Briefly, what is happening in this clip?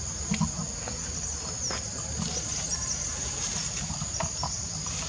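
Outdoor forest ambience: a steady high-pitched insect drone over a low background rumble, with a few faint clicks and rustles.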